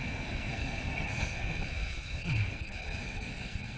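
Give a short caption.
Wind rumbling steadily on the microphone over the rush and splash of water along the hull of a small sailing boat under way, with spray coming over the bow.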